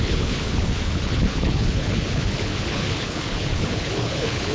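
Strong storm wind buffeting the microphone, a steady heavy low rush.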